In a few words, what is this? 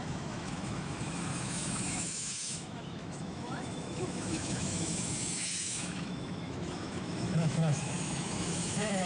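steam effect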